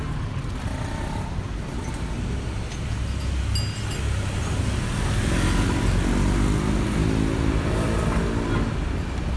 Soundscapes > Urban
Street Ambience, Chinatown, Bangkok, Thailand (Feb 22, 2019)
Street recording in Chinatown, Bangkok, on February 22, 2019. Captures the mix of traffic and lively energy.
ambience, Bangkok, Chinatown, street, Thailand, traffic, vendors